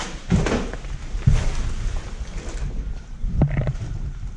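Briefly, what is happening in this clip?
Irregular thumps, knocks and rustles of a handheld camera being moved about close up, over a low rumble.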